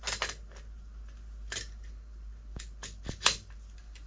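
Plastic clicks and scrapes as a YoLink valve controller's housing is worked by hand onto the stem adapter of a brass ball valve. There are about half a dozen short, sharp clicks, the loudest about three and a half seconds in, over a steady low hum.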